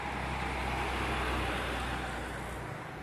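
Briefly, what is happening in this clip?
Motor vehicles passing on a street.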